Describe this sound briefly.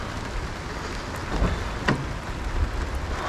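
Pouring rain falling on a car and wet pavement, a steady hiss.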